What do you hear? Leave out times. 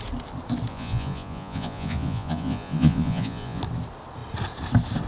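Mountain bike rolling over a rough gravel trail.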